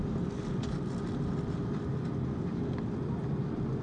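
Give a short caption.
Airbus A330-300 cabin noise while taxiing.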